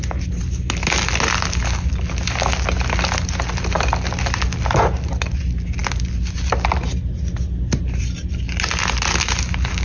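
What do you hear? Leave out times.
Blocks of dyed gym chalk being squeezed and crumbled by hand: soft, crunchy crumbling with irregular sharper cracks now and then.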